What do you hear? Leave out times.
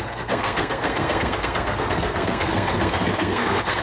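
Cardboard boxes rubbing and scraping as an inner box is slid out of its outer cardboard shipping box.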